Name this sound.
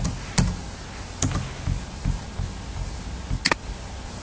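computer keyboard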